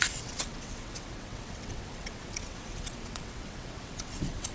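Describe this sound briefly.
White paper being folded and creased by hand into small origami modular units: faint, scattered crinkles and sharp little paper clicks.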